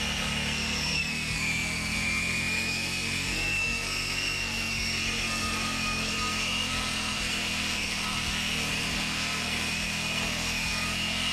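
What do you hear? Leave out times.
Circular saw cutting along the edge of a subfloor sheet in one long continuous cut: a steady high whine that dips a little as the blade bites in.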